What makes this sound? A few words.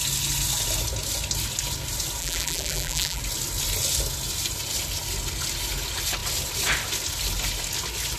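running water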